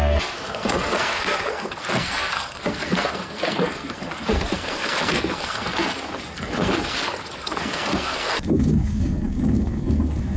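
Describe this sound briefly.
Water splashing and slapping against the hull of a Hobie Tandem Adventure Island sailing kayak under way in waves, with wind buffeting the microphone.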